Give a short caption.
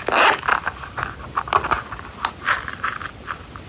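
Small plastic items handled over a tray of slime.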